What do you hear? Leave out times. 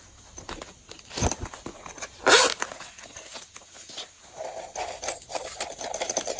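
Fingers handling and picking at a hard plastic character-shaped case: scattered clicks and scratchy crinkling.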